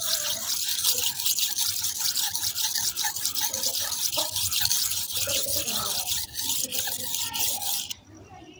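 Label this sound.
knife sharpening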